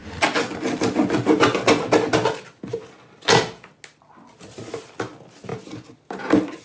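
A knife slitting the packing tape and cardboard of a large cardboard shipping box: a rapid run of rasping scratches for about two seconds, then a sharp knock about three and a half seconds in and a few more knocks and scrapes as the box and its flaps are handled.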